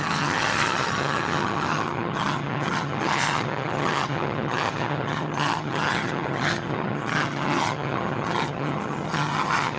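Monster truck's supercharged V8 engine revving hard in rapid repeated bursts as the truck drives and jumps.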